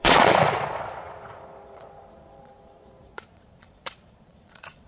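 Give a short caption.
Chunks of bowling ball bursting inside a running microwave oven: a few sharp cracks.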